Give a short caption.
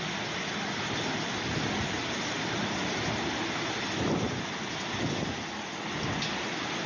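Floodwater rushing down a street.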